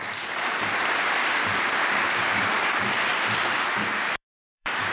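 Large audience applauding steadily after a speech. The applause cuts out completely for about half a second near the end, then carries on.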